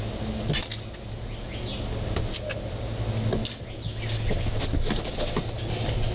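Small clicks, taps and handling noises from hand wiring at a plastic distribution box: wires being handled, stripped and joined with wire nuts. A steady low hum runs underneath.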